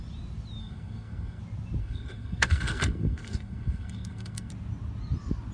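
Light clicks of a Casio pocket calculator's keys being pressed, a quick run of them a little after the middle, with a short rustle about two and a half seconds in. Faint bird chirps and a low rumble sit underneath.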